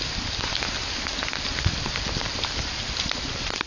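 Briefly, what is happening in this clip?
Wet snow falling with a steady patter and many scattered sharp ticks.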